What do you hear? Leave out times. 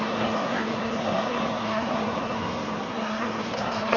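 Tracked excavator running steadily while it demolishes a wood-frame house, with louder bursts of crashing debris a few times.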